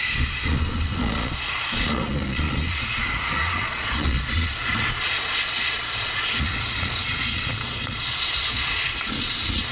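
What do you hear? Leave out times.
Media blaster's nozzle hissing steadily as the abrasive-laden air jet strips a steel bracket.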